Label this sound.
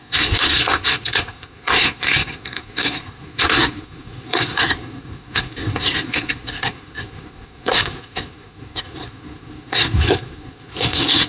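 paper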